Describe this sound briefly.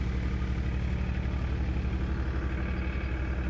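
Powertrac Euro 42 Plus tractor's diesel engine running steadily under load, powering a multicrop thresher.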